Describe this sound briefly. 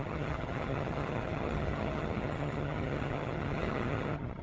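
Typhoon-force wind gusting and buffeting the microphone, with driving rain: a loud, dense rushing noise, heaviest in the low range.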